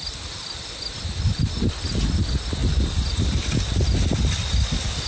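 Soil scraping and rustling as potatoes are dug out of a garden bed, a run of soft irregular scuffs starting about one and a half seconds in. Crickets chirp steadily underneath.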